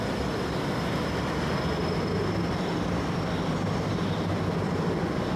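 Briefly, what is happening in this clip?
Steady outdoor background noise: a low rumble like distant traffic.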